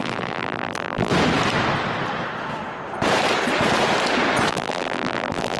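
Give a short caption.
Belt-fed machine guns firing long full-automatic bursts, almost without a break.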